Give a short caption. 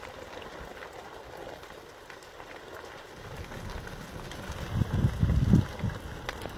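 A fully involved building fire burning: a steady crackling hiss with many sharp pops and snaps.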